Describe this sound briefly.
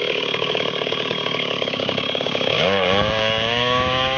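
Stihl MS 382 two-stroke chainsaw ripping lengthwise through a log at full throttle.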